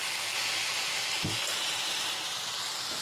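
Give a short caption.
Cauliflower-stalk and potato sabzi, cooked down dry, sizzling in a nonstick kadhai while a wooden spatula stirs it.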